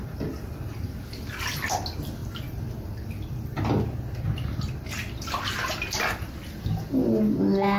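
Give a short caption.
A hand swishing and splashing through bathwater in a tub, in several separate short swishes.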